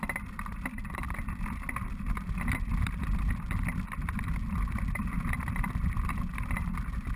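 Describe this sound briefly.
Riding noise from a touring bike on a rough grass track: wind rushing over the bike-mounted microphone and the bike rattling along. The sound runs loud and unbroken.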